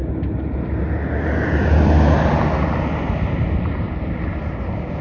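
Low rumble of road traffic with wind on the microphone, swelling about two seconds in as a vehicle passes close by.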